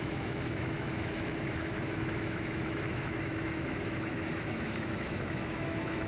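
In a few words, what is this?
fountain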